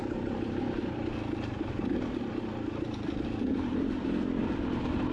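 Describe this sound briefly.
Dirt bike engine running at low revs on a trail ride, its note rising and falling with the throttle, with a few short knocks over the rough ground.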